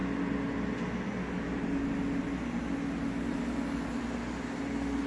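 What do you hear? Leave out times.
Yueming CMA1309 CO2 laser cutter running: a steady machine hum with a low tone that pulses slowly.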